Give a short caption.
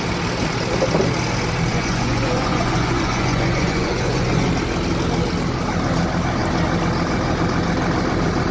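A boat's engine running at a steady speed, heard from aboard as a low, unbroken hum.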